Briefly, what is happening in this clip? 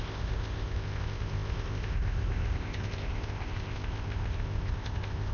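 Tractor engines running as a procession of tractors drives slowly past, a steady engine sound with a strong low rumble.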